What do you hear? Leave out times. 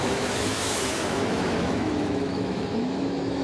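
Drag-racing car engines revving hard and launching, loud and continuous, with the engine pitch climbing and falling as the cars accelerate.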